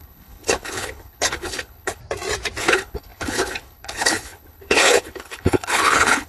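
Small metal shovel scraping and scooping charcoal and ash out of a stone fire ring: a string of about nine short scrapes and clinks, the loudest about four and a half seconds in and a longer scrape near the end.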